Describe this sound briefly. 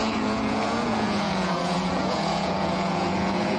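Engines of several demolition-derby cars running and revving at once, their pitches rising and falling over one another, above a steady engine drone.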